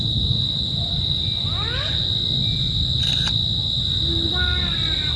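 Steady high-pitched drone of insects with a few fainter pitched calls over it: a rising one about one and a half seconds in and a run of falling notes near the end. There is a short sharp click near the middle.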